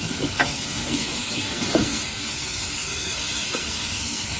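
Steady hissing background noise, with a few light knocks, the clearest about half a second and two seconds in.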